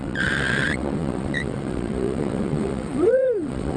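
Wind rushing over the camera microphone during a parachute descent under an open canopy, a steady rough noise. A thin high whistling tone sounds briefly near the start, and a little over three seconds in a voice lets out a short call that rises and falls in pitch.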